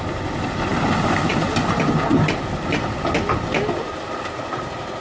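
Dump truck's engine running as the tipping bed dumps its load of soil and rocks out the back. Between about one and four seconds in, a quick series of sharp knocks and clatters rings out as rocks and clods hit the ground, and then it settles back to the engine alone.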